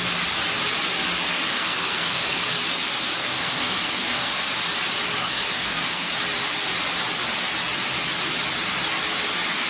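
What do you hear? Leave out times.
Kato N scale model trains running on their track.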